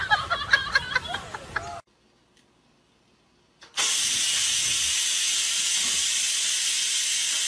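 Electric pressure rice cooker venting steam: a steady hiss that starts abruptly about three and a half seconds in and runs for about four seconds. Before it, short high cries and scuffling for about two seconds, then a pause.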